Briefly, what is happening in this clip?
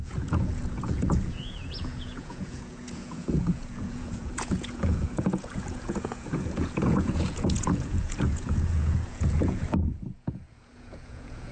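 Wind buffeting the microphone and water slapping against an inflatable kayak drifting on a river, a loud uneven low rumble with frequent small knocks.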